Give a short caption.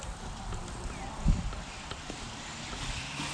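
FTX DR8 short-course RC truck with a Max8 brushless ESC and motor combo on 6S, launching hard across grass.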